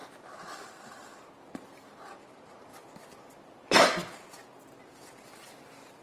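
Yarn being pulled through holes in a cardboard journal cover, with faint rustles and light taps. A person coughs once, short and loud, a little past halfway.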